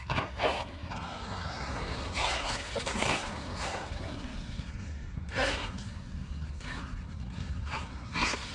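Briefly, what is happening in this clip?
Arrma Kraton EXB 1/8 RC truck's brushless motor whining up and down with the throttle, over and over, as it drives across concrete.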